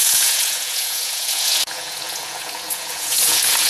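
Hot oil in a kadai sizzling loudly as a flattened patty of three-bean masala vada batter is slid in to deep-fry. The sizzle drops back a little under two seconds in and swells again a little after three seconds, as another patty goes into the oil.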